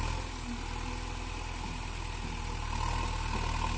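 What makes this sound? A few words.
backhoe engine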